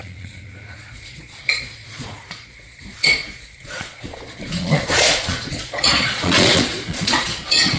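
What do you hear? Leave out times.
Siberian husky and husky puppy playing on a hard floor.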